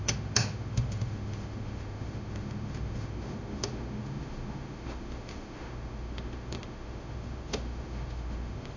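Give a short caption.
Scattered small clicks of a screwdriver turning out the tiny screws that hold a hard drive's circuit board.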